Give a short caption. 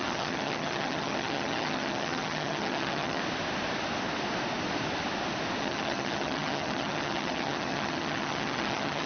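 A small mountain stream cascading over boulders.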